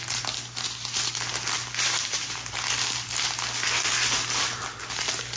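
Strip of small plastic zip bags of diamond-painting drills crinkling as it is handled and unfolded, a continuous run of rustles.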